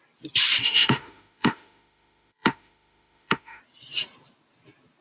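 Pen writing on paper: short scratchy strokes, with three sharp clicks or taps about a second apart between them.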